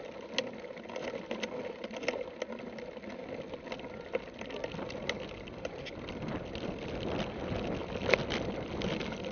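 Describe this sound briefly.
Cyclocross bike and its mounted camera rattling and clicking steadily as the bike rolls over bumpy grass.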